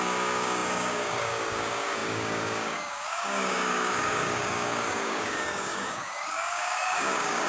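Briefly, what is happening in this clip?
Handheld power drill running under load through one long drilling pass, its motor whine wavering and sagging in pitch as it bites.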